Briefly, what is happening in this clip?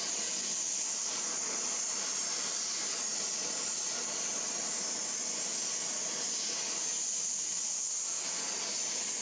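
Oxyacetylene torch flame hissing steadily as it heats a steel shrink collar red hot for locking a tractor rear axle bearing.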